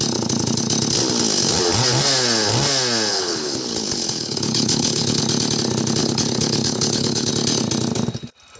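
Stihl MS 381 two-stroke chainsaw engine running on a test run after its connecting-rod bearing was replaced, its pitch dipping and rising around one and a half to two and a half seconds in. It cuts off suddenly near the end.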